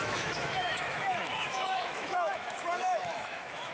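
Basketball sneakers squeaking on a hardwood court and a basketball bouncing as play starts after the tip-off, over a steady crowd murmur. The short squeaks, heard several times, are the loudest sounds.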